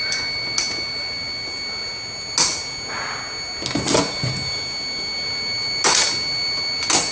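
Scattered light clicks and taps from a small plastic switch and its wires being handled, at irregular intervals, with a few in quick succession near the end.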